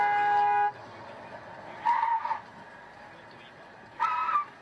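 Car horn: a long blast that cuts off about a second in, then two short toots about two seconds apart.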